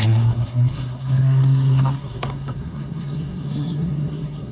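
A low, steady engine hum, wavering in loudness for the first two seconds and then evening out, with a few light clicks and taps from a glass and funnel handled against a motorcycle cylinder head about two seconds in.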